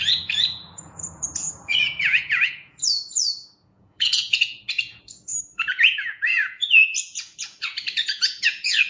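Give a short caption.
Chestnut-capped thrush (anis kembang) singing a continuous, rapid stream of varied high chirps, whistles and trills.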